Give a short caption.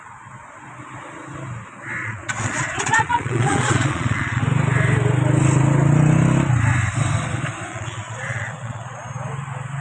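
Voices talking over the sound of road traffic, heard from inside a moving car.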